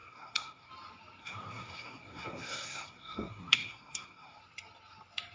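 Wet mouth smacks and sharp clicks as a man sucks food off his fingers, with a few more sharp clicks scattered through, the loudest nearly four seconds in.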